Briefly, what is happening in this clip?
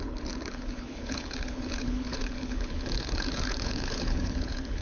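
Ibis Ripmo mountain bike riding a dirt trail: a steady rush of wind and tyre noise with the bike rattling over the ground.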